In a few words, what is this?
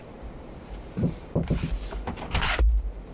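packaging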